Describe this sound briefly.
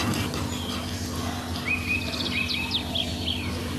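A spoon stirring sauce in a glass bowl while birds chirp in the background. Later comes a broad hiss with two sharp clicks as a portable gas stove's knob is turned to light the burner.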